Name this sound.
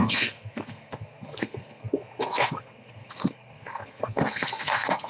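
card packs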